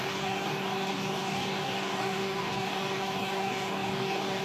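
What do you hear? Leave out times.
Steady mechanical hum of a running motor, even in pitch and level throughout.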